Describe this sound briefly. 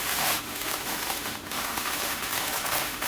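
Plastic packaging crinkling and rustling irregularly as small bags of diamond-painting drills are stuffed back into their pack.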